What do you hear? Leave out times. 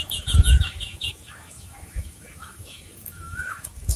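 Outdoor birds.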